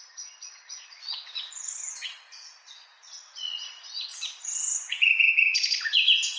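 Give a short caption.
Nightingale singing.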